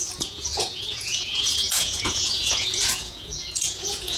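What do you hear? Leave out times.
Eating sounds: wet chewing and lip smacks as rice and fish head curry are eaten by hand, with fingers working the food on steel plates. Many short sharp clicks.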